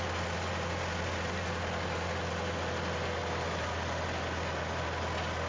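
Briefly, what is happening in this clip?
Farm tractor engine running steadily while pulling a hay mower through alfalfa: a constant low hum.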